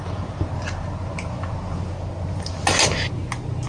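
Small plastic clicks and taps from handling an opened DJI FPV remote controller while its wires are pushed into place with a plastic pry tool, with one sharper click about three seconds in, over a faint low hum.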